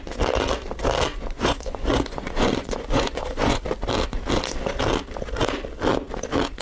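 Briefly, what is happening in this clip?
Crushed ice being bitten and crunched between the teeth, heard close up, a dense run of crackling crunches, with a metal spoon scraping and scooping through the ice in a plastic tub.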